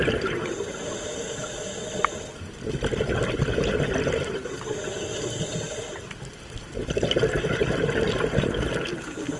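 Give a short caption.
Scuba diver breathing through a regulator underwater.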